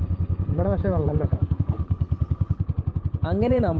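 Motorcycle engine running steadily at low speed, its exhaust beating in a rapid, even pulse, as the bike rolls off tarmac onto a rough gravel track.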